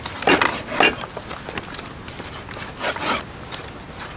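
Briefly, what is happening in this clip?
Knife and meat cleaver striking thick wooden chopping blocks as tomatoes are sliced and raw meat is chopped.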